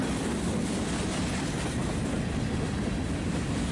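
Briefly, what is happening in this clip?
A Union Pacific dirt train's open-top freight cars rolling past close by: a steady rumble of steel wheels on the rails with a clickety-clack over the rail joints.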